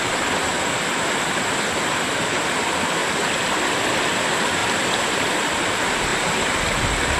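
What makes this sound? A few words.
stream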